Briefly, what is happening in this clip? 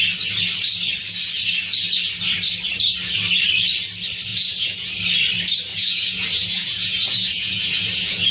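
Budgerigars chirping and chattering continuously, many high chirps overlapping with no break. A faint steady low hum runs underneath.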